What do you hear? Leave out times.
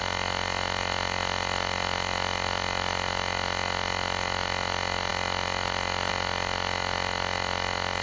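Lexin P5 portable tire inflator's compressor running at a steady, even drone, pumping a motorcycle front tire up from 31 toward its preset 36 PSI.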